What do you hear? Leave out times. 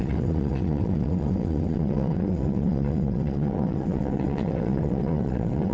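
Steady cabin noise of a SVARZ-MAZ-6235.00 trolleybus under way: a dense low rumble from the running gear and electric drive, with faint rattles.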